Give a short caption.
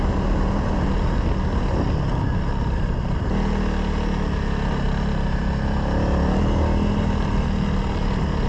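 Motorcycle engine running.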